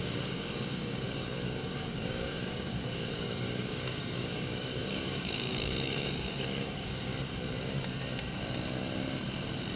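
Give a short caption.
A pack of pit bikes with small single-cylinder engines running together, several revving up and down at once.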